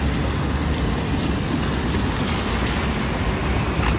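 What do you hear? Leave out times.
Road traffic driving over a railroad grade crossing, tyres hissing on the wet pavement, with wind buffeting the microphone.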